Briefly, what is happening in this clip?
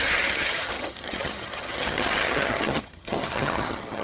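A sponge soaked with thick shampoo suds, squeezed and kneaded by hand: wet squelching and crackling foam, with soapy water running off. The sound comes in repeated swells as the sponge is pressed and released.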